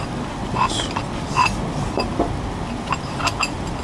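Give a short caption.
Irregular metal clicks and clinks of a breaker bar and socket on a motorcycle's front brake caliper bolts as they are worked loose.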